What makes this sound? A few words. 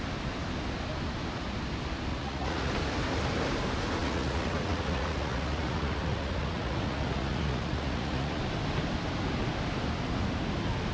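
waterfall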